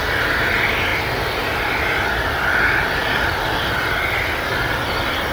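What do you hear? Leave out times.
Airbus A321neo airliner's twin jet engines running at taxi power as it rolls along the taxiway: a steady engine noise that swells slightly now and then.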